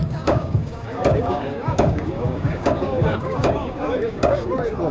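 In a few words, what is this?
knocks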